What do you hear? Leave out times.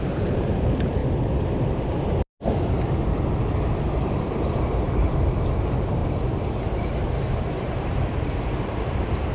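Steady roar of turbulent river water released through Keystone Dam's open floodgates, with wind buffeting the microphone.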